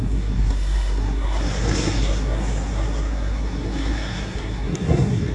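Steady low rumble of wind buffeting the camera's microphone, with a brief bump of handling about four and a half seconds in.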